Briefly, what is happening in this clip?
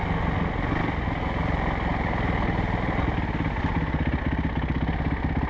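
Yamaha YZ450F dirt bike's single-cylinder four-stroke engine running under way.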